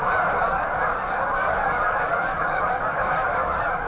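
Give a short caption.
A large roost flock of Canada geese honking: a dense, continuous chorus of many overlapping calls, steady in level throughout.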